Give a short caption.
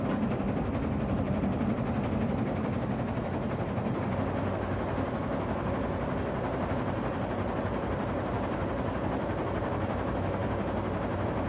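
McNally Bharat jaw crusher running loud and steady, its jaws grinding and cracking hard iron-ore boulders in a rapid rattle.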